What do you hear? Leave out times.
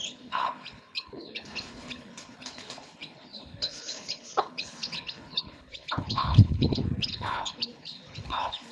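Chicks peeping rapidly and continuously while a mother hen gives low clucks now and then.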